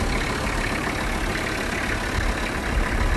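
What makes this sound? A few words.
van engine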